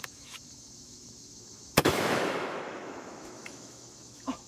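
A single shotgun shot about one and a half seconds in, followed by a long rolling echo that dies away over about a second and a half.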